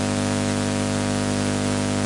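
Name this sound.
electrical hum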